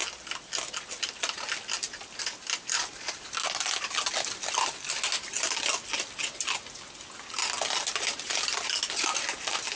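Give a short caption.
Several raccoons crunching dry food pellets.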